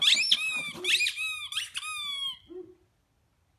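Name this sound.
squeaky toy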